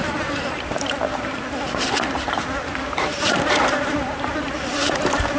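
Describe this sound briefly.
Kitchen knife cutting a carrot into strips on a wooden chopping block: a series of irregular sharp taps as the blade meets the board.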